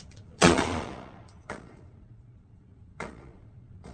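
Handgun fired on an indoor range: one loud shot about half a second in, ringing off the walls as it dies away. Two fainter sharp cracks follow, about one and two and a half seconds later.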